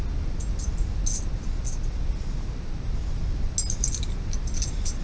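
A few faint, light metallic clinks, about half a second in and again a little after, then a cluster near the end, over a steady low rumble.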